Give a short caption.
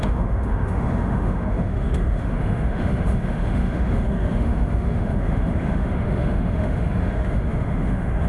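Car driving on a multi-lane road, heard from inside the cabin: a steady, loud low rumble of road and engine noise.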